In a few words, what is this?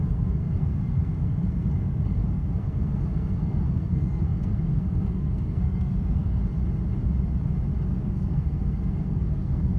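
jet engine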